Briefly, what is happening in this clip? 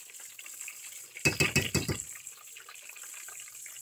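Coated red snapper and salmon pieces frying in a deep pan of hot oil: a steady sizzle.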